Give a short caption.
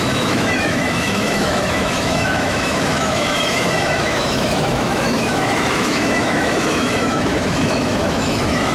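Double-stack intermodal container cars of a fast freight train passing close by: steel wheels rolling and clacking over the rail joints in a steady, even rhythm.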